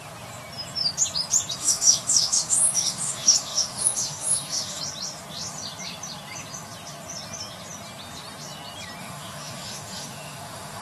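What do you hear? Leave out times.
A songbird singing.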